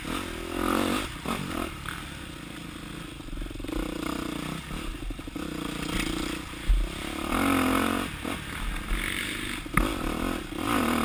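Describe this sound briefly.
Yamaha dirt bike engine running on a woods trail, the revs rising and falling again and again with the throttle.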